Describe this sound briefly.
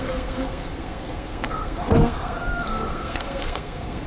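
Honeybees buzzing around an opened hive while a comb frame is lifted out, with faint wavering buzz tones.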